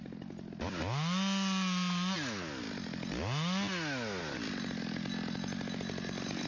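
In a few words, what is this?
chainsaw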